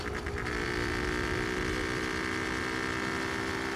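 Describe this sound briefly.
Car engine running while driving, heard from inside the car.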